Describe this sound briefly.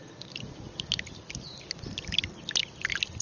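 Filtered water dribbling from the spout of a squeezed Water-to-Go filter bottle into an open palm, heard as an irregular patter of small drips and ticks.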